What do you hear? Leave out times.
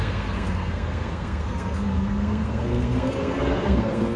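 Road traffic.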